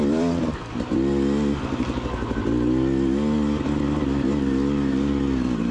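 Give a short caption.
Dirt bike engine running under throttle on a trail, its pitch rising and falling as the rider opens and closes the throttle.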